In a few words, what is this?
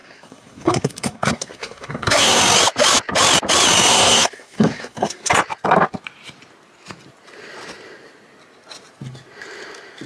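cordless drill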